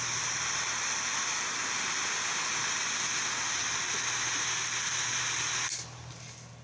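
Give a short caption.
Butane torch lighter lighting a cigar.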